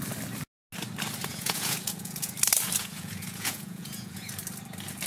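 Dry leaves, twigs and brush rustling and crackling as they are pushed through and trodden on, with irregular sharp snaps and clicks, over a steady low hum. The sound cuts out for a moment under half a second in.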